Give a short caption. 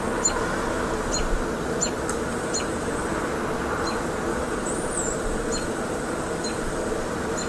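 A steady, even buzzing drone, with birds chirping over it.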